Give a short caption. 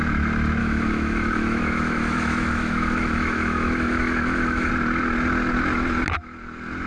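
Kawasaki KFX700 ATV's V-twin engine running along a dirt trail.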